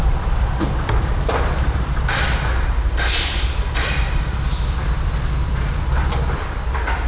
Elgar Road, Reading, UK - Construction site building sounds
The continuing progress of 112 new homes being built across the river from where i live. Sony M10 with custom made boundary device using a pair of Primo omni mics.
July 2018